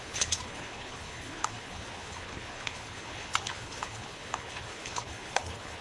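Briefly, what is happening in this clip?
Campfire cooking: a steel pot of rice and beans stirred on a grill over hot coals, giving sharp, irregular clicks and pops over a steady soft hiss.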